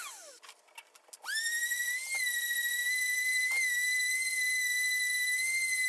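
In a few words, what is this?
power tool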